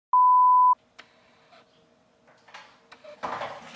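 Edited-in censor bleep: one loud, steady beep about two-thirds of a second long, cut in sharply after a moment of dead silence. It is followed by a few faint clicks.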